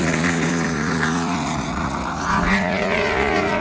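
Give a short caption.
Pilot RC Extra 330LX model plane's ZDZ 97cc two-stroke petrol engine on an RE3 tuned pipe, running hard with its propeller on the take-off roll and climb-out.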